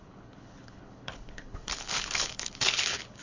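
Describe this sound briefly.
Plastic cello-pack wrapper crinkling and tearing in the hands.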